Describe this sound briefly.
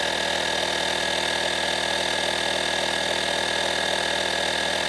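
AstroAI 12V portable tire inflator's electric compressor running steadily under load, pumping a car tire up toward its 36 PSI automatic cut-off.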